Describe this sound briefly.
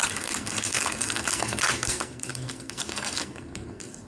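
A Pokémon Trading Card Game booster pack's foil wrapper being torn open and crinkled by hand.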